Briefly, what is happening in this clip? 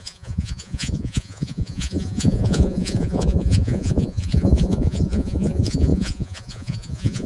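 Walking on a leash along a gritty path: quick, irregular clicks of footsteps.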